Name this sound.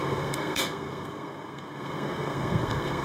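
RAM module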